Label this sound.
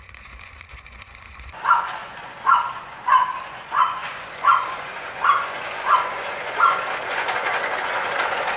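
dog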